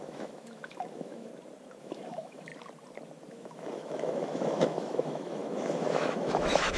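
Splashing water as a hooked king salmon thrashes at the surface close to the bank, getting louder after the first few seconds. In the last second or two, rustling and a low rumble of handling noise on the camera come in as the angler moves.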